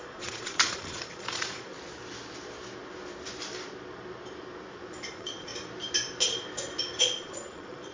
Rodelbergweg, Baumschulenweg, Berlin, Deutschland - Küche